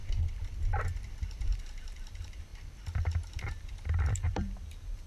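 Muffled knocks and handling thumps with a few sharp clicks, heard through a sealed waterproof camera housing, as the camera wearer moves with his gear.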